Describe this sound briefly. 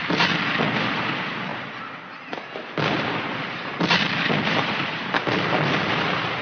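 Aerial fireworks display.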